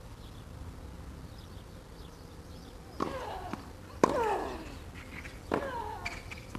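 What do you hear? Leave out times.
Tennis rally.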